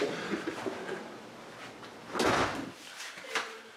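A house door pushed open by hand, with a click of the latch at the start, then a louder brief thump about two and a half seconds in and a small tap near the end.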